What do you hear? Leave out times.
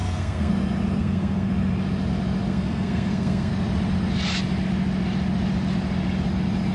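Union Pacific diesel-electric locomotives running as they pull a freight train past.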